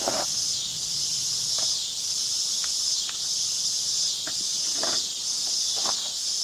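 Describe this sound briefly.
Steady, high-pitched chorus of insects trilling.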